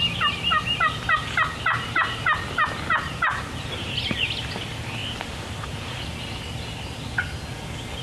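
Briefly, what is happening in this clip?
Turkey yelping.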